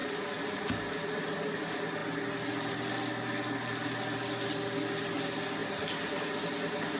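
Motor-driven rotating coating drum running with a steady hum, black-powder-coated rice hulls rushing as they tumble inside it. A single sharp knock about half a second in.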